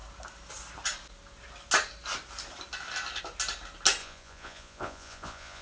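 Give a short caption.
Irregular light clicks and taps from the black metal tubes and plastic fittings of a keyboard stand being handled and fitted together, with a few sharper knocks among them.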